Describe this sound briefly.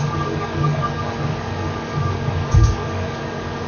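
Steady electrical hum with a few faint steady tones.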